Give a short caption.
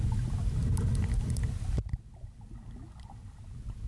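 Muffled underwater water noise.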